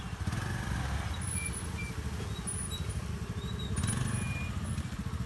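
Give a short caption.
Small scooter engines running at low speed on a rough dirt trail, a steady low rumble with fast even firing pulses, with short high chirps scattered over it.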